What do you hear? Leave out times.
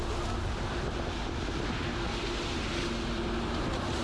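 Fast tidal current churning and rushing in whitewater eddies beside a large sightseeing ship, over the ship's steady engine hum, with wind buffeting the microphone.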